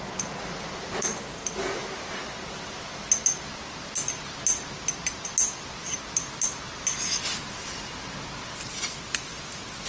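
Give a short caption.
Metal tweezers ticking and tapping against a small glass bottle and scraping in soil while moss is planted through its narrow opening. There are many light scattered clicks.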